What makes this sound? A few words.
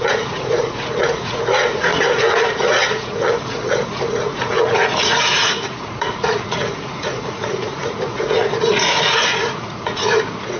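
stirring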